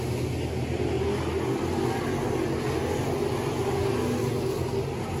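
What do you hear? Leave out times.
A pack of dirt late model race cars running at speed on a dirt oval. Their Chevrolet 602 crate V8 engines blend into a steady, continuous drone that rises and falls slightly as cars pass.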